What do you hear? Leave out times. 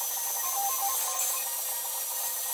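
Corded angle grinder running at a steady speed with a high whine and a hiss as its disc cuts into a steel angle bar.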